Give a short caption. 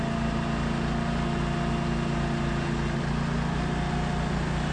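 Engine running at steady, held revs while towing a stuck mower out on a strap.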